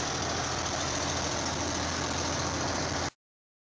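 Steady in-cab engine and road drone of a truck rolling down a long grade at about 50 mph. It cuts off abruptly to silence for about half a second near the end.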